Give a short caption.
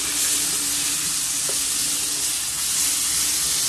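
Sliced onions, sweet peppers and tomatoes sizzling in a frying pan as they are stirred with a wooden spoon.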